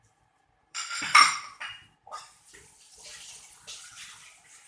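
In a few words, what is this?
cooking pot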